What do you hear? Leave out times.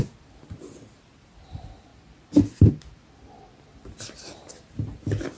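Books and paper being handled close to the microphone: faint paper rustling with several soft knocks at irregular intervals as the books are moved.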